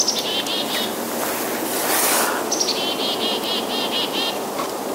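Northern hawk owl calling: a short run of quick, high notes near the start, then a longer trill of about ten notes, some five a second, from about three seconds in. Wind hiss on the microphone, with a gust between the two calls.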